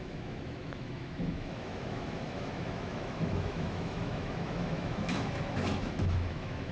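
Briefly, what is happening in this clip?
Steady low rumble of a busy shopping-mall atrium.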